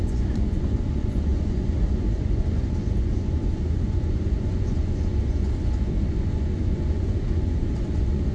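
Steady, loud cabin noise of a Boeing 787-8 Dreamliner accelerating along the runway on its takeoff roll: a deep, even rumble of the engines at takeoff power and the wheels on the runway.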